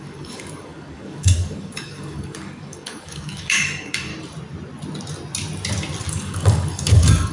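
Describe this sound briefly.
Metal spoon scraping and clinking against a glass bowl as lumps of frozen milk are scooped out and dropped into a stainless-steel mixer jar, with a few dull knocks.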